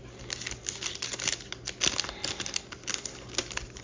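2023 Topps Chrome baseball cards being handled and slid against one another: a quick, irregular run of light clicks and taps.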